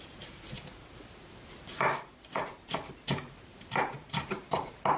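Chinese cleaver cutting red bell pepper into sticks on a wooden cutting board: faint scraping at first, then about eight quick chops, two to three a second, starting about two seconds in.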